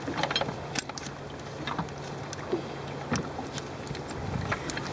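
Handling noises as a fluke anchor is worked into a neoprene anchor case: scattered light clicks and knocks over a steady low hum.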